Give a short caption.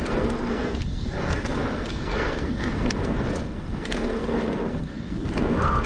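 Mountain bike rolling fast down a packed-dirt trail: steady tyre and wind noise with the bike rattling and clicking over small bumps.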